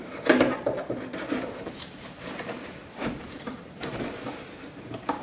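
Disposable dust bag rustling and crinkling as it is handled and pushed down into the plastic bin of a robot vacuum's self-emptying dock, with a few light knocks against the housing.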